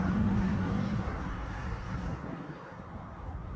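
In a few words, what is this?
locomotive engine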